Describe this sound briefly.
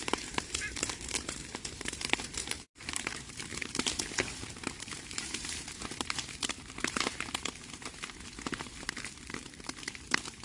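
Dry grass, leaves and cut stalks crackling as they burn, mixed with the rustle of dry brush being stirred and pushed with a long pole. A dense, continuous crackle of many small pops.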